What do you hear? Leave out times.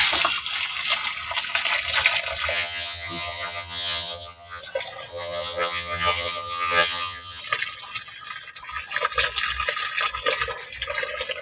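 Hot starchy water being drained off a pot of boiled rice, poured in a steady stream from the tilted steel pot into a metal pan, splashing and trickling.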